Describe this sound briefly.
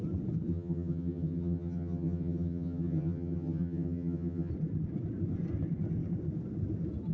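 Airliner taxiing, heard from inside the passenger cabin: a steady low rumble from the jet engines and the plane rolling along the taxiway, with no rise in thrust yet.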